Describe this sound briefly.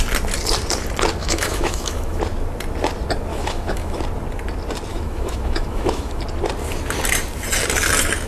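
Close-miked mouth sounds of someone eating vegetables: biting and chewing with many small crunches and wet clicks.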